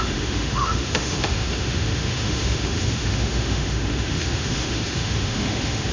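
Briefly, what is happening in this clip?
Gas canister camp stove burning under a steaming frying pan, a steady low rumble.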